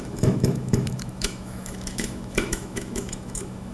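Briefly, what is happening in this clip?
Small irregular metallic clicks and ticks from a hex driver turning screws and the bracket hardware shifting as 90-degree brackets are tightened onto aluminium C-channel.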